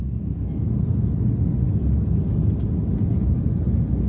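Steady low rumble of a moving vehicle heard from inside the cabin, growing louder about a second in.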